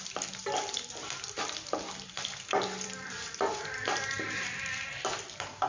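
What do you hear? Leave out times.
Spatula stirring dals, dried red chillies and garlic frying in oil in a nonstick kadai: a light sizzle under repeated scrapes and taps of the spatula against the pan.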